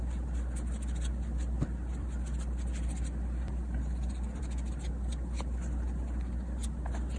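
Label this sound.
nail file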